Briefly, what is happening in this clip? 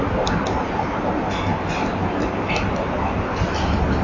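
Tablet PC stylus tapping and scratching on the screen while handwriting, heard as irregular light clicks over a steady low room hum.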